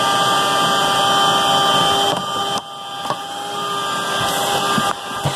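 Vacuum cleaner running steadily with a constant whine as its nozzle works over carpet. Its level drops for a moment about two and a half seconds in, with a few small clicks.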